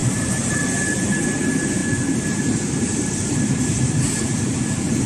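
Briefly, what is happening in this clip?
A long Belgian SNCB double-deck passenger train rolling past along the platform: a steady rumble of wheels and running gear that slowly grows louder, with a thin high whine that comes and goes over the first two-thirds.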